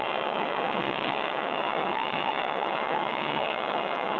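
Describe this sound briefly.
Freight train of container wagons passing close by, a steady loud rush of wheel-on-rail noise.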